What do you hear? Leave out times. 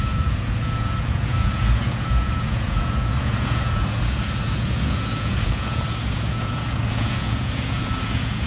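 Diesel engines of dump trucks and a crawler bulldozer running.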